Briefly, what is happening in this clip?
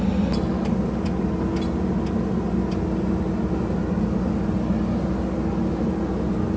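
JCB 3DX backhoe loader's diesel engine running steadily while its backhoe arm digs a trench.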